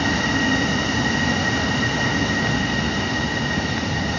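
Port Liner rubber-tyred automated guideway train running along its elevated guideway: a steady rumble with a steady high whine above it.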